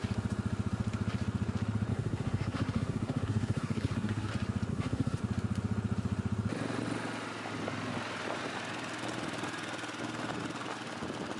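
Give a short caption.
Honda FourTrax ATV engine running as the plow-equipped four-wheeler is driven through the snow.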